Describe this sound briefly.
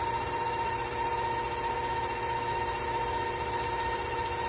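Electric kitchen mixer motor running steadily with a constant whine, creaming butter and sugar.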